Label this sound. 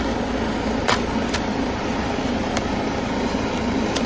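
DVD case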